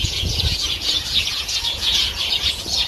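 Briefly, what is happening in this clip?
A large flock of sparrows hidden in a bush, chattering: dense, overlapping chirps with no pause.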